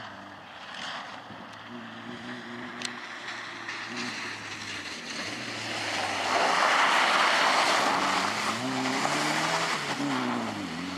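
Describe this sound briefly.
Peugeot 205 rally car driven hard on a wet dirt track, its engine revving up and down through gear changes.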